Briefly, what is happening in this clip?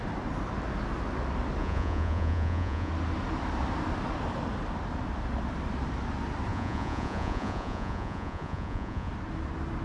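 City street traffic: a steady wash of passing cars.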